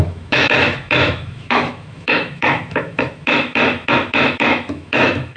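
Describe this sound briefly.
A kitchen knife mincing garlic on a wooden cutting board.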